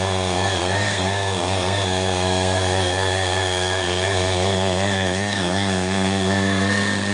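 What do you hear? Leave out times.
Small petrol engine of a CY80 mini rotary tiller running hard under load as its 80 cm tines churn untilled, hard ground. The engine speed wavers constantly as the tines bite.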